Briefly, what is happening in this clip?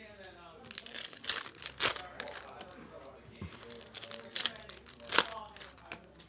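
Trading-card pack wrappers being torn open and crinkled, with the cards handled and squared into stacks: an irregular run of short crackles, rips and light clicks.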